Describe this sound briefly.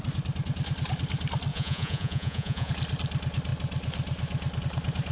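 Kawasaki Brute Force ATV engine idling with a steady, even pulse.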